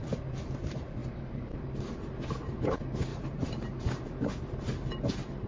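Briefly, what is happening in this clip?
Spatula knocking and clinking against a ceramic bowl while sliced onion, potato and spinach are tossed with spices.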